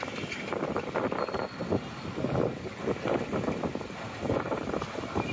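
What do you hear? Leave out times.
City road traffic and the car's own running noise, heard from inside a moving car: a steady, uneven rumble of engines and tyres.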